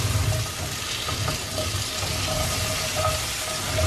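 Chopped onion sizzling in hot oil and chicken drippings in a frying pan as it is sautéed, stirred with a spatula in repeated soft strokes against the pan.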